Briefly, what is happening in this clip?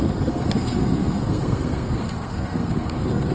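Wind rushing over a handlebar-mounted camera's microphone on a moving bicycle on wet pavement, a steady low rumble.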